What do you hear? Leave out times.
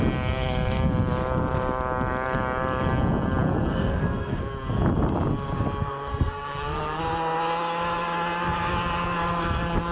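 Stock Zenoah G260 two-stroke engine of a 46-inch radio-controlled catamaran power boat running fast across the water, a high, buzzing note.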